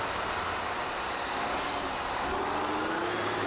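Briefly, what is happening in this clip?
Tatra 8x8 trial truck's diesel engine working hard under heavy load as it climbs a steep dirt bank, its revs rising and falling over and over.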